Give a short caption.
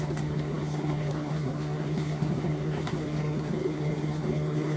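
Cabin noise of an Airbus A321 rolling out on the runway just after landing: a steady engine hum with a low drone and a higher tone over a broad rushing noise, with a few faint clicks.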